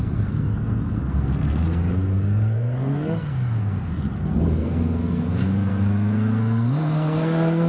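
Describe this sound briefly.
Volvo 740's engine revving hard as the car drifts on ice.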